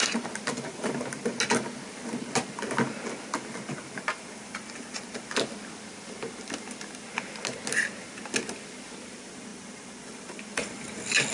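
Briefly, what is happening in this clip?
Model railway train running on sectional track: a model tank locomotive's motor and its wagons' wheels make irregular clicks over rail joints and points.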